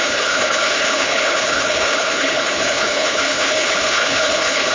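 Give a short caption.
Handheld heat gun switching on and running steadily: a hiss of blown air with a faint, even motor hum. It is aimed over freshly poured epoxy resin in a coaster mold to pop surface bubbles.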